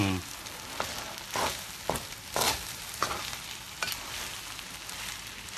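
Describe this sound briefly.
Rice sizzling in a hot stainless steel pan as it is stir-fried.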